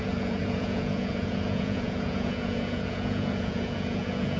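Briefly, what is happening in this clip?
Ninja blender motor running steadily at speed, puréeing roasted red peppers and garlic, with a constant hum over a rushing whir. The open top of the jar is covered only by a paper towel held in place of the lost lid.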